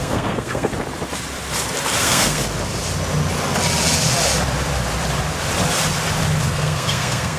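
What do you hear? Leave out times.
Boat engine running steadily under rushing, splashing sea water, with wind buffeting the microphone; the water and wind noise swells a couple of times.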